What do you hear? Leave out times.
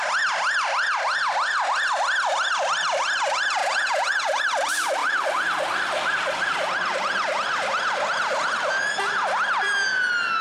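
Scania fire engines' sirens sounding on an emergency run.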